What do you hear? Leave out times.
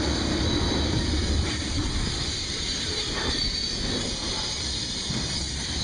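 Railroad tank cars of a freight train rolling past close by: a steady rumble of steel wheels on the rails, with brief high-pitched wheel squeals now and then.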